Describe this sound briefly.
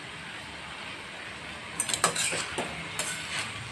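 Metal spatula stirring and turning cabbage and chana dal bhaji in a dark kadhai, with sharp clinks and scrapes against the pan in two bouts.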